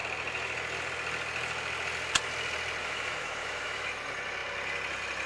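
Small farm tractor's engine running steadily under light load as it pulls a drag across the dirt of a riding arena.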